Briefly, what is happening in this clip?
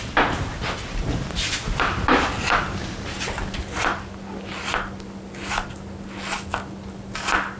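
Knife chopping on a cutting board.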